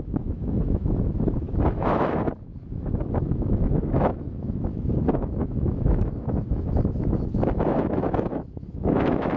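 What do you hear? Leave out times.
Wind buffeting the microphone of a camera carried on a moving bicycle, a loud, gusty rumble that surges and eases over and over.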